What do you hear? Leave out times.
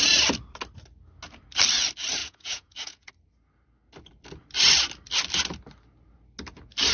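Kobalt 24-volt brushless cordless impact driver running in a series of short bursts, driving the tow mirror's mounting nuts down tight onto their studs.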